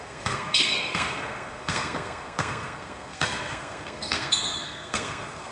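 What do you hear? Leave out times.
Basketball bouncing on a wooden gym floor during play, a string of sharp bounces, mixed with short high sneaker squeaks and players' voices, echoing in a large hall.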